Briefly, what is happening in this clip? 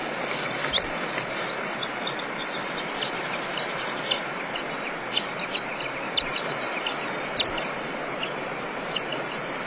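Scattered short, high-pitched bird chirps over a steady rushing background noise.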